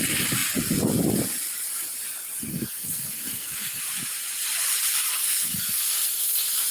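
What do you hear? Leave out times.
Water spraying from a hand-held garden hose onto a mulched flower bed.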